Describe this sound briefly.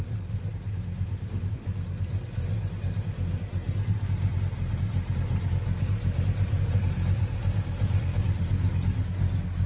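A Ford big-block V8 runs at a steady idle while its cooling system is being flushed with water.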